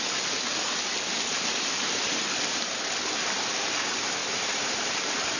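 Small waterfall: thin streams of water spilling over a rock ledge, a steady rush of splashing water.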